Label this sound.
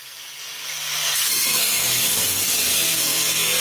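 angle grinder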